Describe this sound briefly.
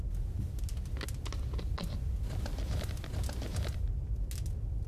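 Rustling, crinkling and light clicking of papers and small objects being handled, over a steady low rumble.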